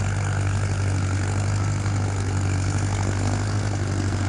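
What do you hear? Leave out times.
Vintage farm tractor engine running steadily under load as it pulls a working corn picker through standing corn, a constant low hum with the picker's machinery clatter over it.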